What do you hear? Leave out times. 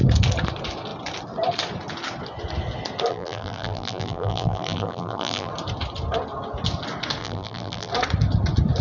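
Burning house crackling and popping irregularly, with several swells of low rumble from wind on the microphone.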